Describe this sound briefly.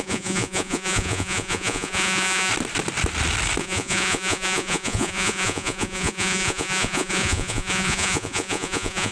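Fireworks display: a steady low rumble of launches and bursts with a few wavering tones.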